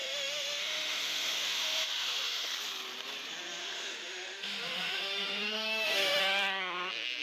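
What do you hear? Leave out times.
Motocross dirt bike engines revving under throttle, the pitch climbing and dropping again and again as the bikes are ridden hard on the track.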